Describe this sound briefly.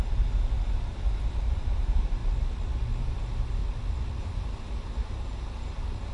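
Distant SpaceX rocket launch rumbling: a low, grainy roar that fades slowly.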